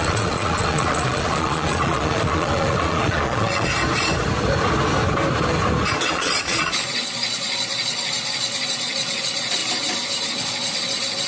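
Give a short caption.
Tractor brake drum turning on a lathe while the cutting tool machines it: metal-on-metal cutting with a high squeal.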